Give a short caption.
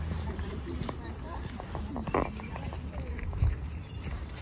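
Outdoor railway-station ambience.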